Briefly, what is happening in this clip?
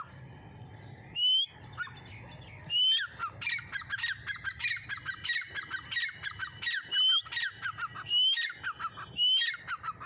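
Grey francolin calling.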